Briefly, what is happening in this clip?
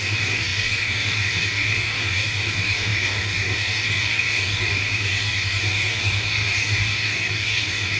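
Snowmobile engine and track running steadily as the sled rides along a trail.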